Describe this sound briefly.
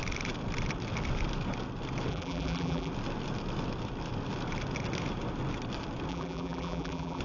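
Car driving on a country road, heard from inside the cabin: steady tyre and road noise with light rain hitting the windshield.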